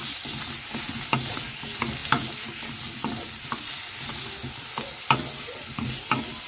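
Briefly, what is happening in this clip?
Beetroot cubes frying in hot oil in a pan, stirred with a wooden spoon.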